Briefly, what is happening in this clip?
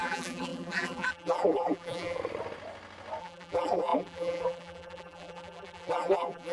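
Several kennelled dogs barking repeatedly.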